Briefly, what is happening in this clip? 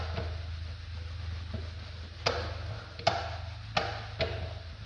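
A rag being rubbed by hand over a metal truck wheel rim while it is polished.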